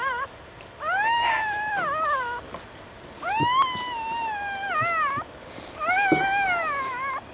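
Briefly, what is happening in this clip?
Newborn puppy crying.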